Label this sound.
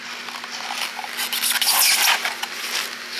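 packaging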